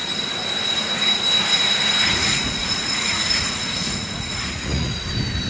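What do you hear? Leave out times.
Kawasaki T-4 jet trainers taxiing, their twin turbofan engines running with a steady high-pitched whine over a rushing roar.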